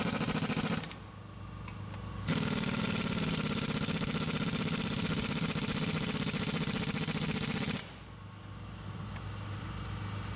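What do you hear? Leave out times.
Light clicks and clanks of a hand wrench on tractor wheel hub bolts.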